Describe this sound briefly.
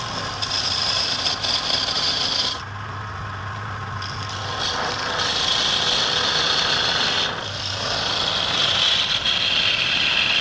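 A turning tool scraping against wood spinning on a lathe: a continuous scraping with a few short breaks.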